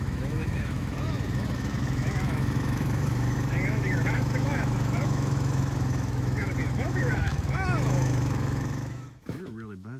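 ATV engine running steadily while riding along a rough dirt trail, a continuous low drone that cuts off abruptly about a second before the end.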